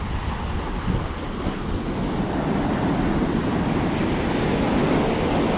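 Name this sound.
ocean waves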